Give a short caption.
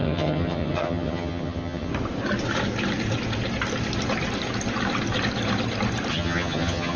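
Gasoline pouring from a metal gas can through a plastic funnel into a small Briggs & Stratton engine's fuel tank in a steady trickle.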